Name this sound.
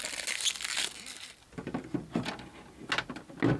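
plastic packaging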